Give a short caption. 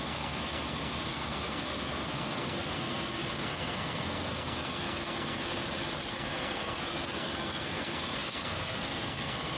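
Single-engine light aircraft's piston engine and propeller running steadily while taxiing, heard from inside the cockpit as a loud, unbroken drone.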